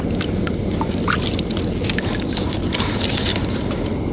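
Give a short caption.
Water sloshing and gurgling against a small river fishing boat, with scattered knocks and scrapes from handling gear.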